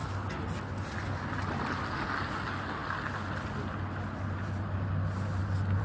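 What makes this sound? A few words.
engine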